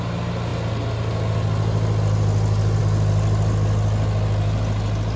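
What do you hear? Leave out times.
Old Ford tractor engine running steadily under load while pulling a rotary tiller through the soil.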